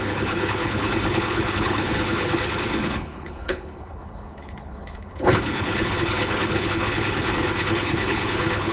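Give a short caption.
Record Power CL3 wood lathe's electric motor switched on with a sharp click and running steadily at 925 rpm, with no work mounted.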